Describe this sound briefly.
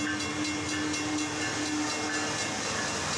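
Canadian Pacific diesel locomotives and autorack cars of a freight train passing close by at speed: wheels clicking rapidly over the rail joints above a steady low tone and loud rumbling noise.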